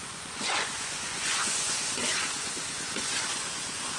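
Chicken pieces sizzling in a large metal wok while a long metal ladle stirs them, scraping and knocking against the pan four or five times.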